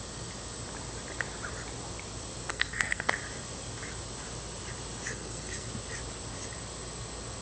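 A few small clicks and rattles from handling the Jetbeam WL20 flashlight as an 18650 battery goes into its body and the tail cap is threaded on, with a short cluster of clicks about two and a half seconds in. Under them runs a steady high-pitched insect drone.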